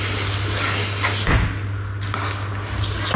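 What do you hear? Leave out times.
A boning knife cutting and knocking against a cutting board as pork shoulder meat is trimmed of sinew.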